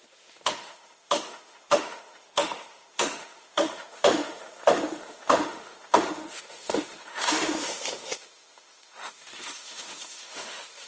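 Hatchet chopping through a small tree trunk: about a dozen sharp strokes in a steady rhythm, roughly one every two-thirds of a second. Near the end they give way to longer rustling and crunching as the cut trunk is handled and dragged through snow.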